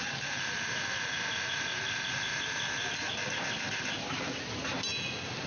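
Chicken karahi frying in a wok over a gas burner and stirred with a metal ladle, giving a steady hiss of flame and frying. A steady high whine runs through the first four seconds, then stops.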